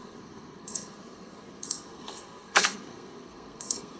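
About five sharp computer clicks, roughly a second apart, over quiet room tone; the loudest, a close double click, comes near three seconds in.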